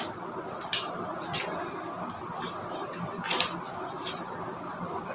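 Paper and card packaging of an iPhone box being handled: a few short, crisp rustles and light clicks, the strongest about half a second, just under one and a half, and about three and a half seconds in, over a faint room hush.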